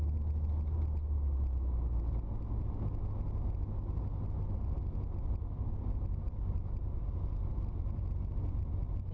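Engine and road noise heard inside the cabin of a moving van: a loud, steady deep drone, whose low engine hum changes about two seconds in.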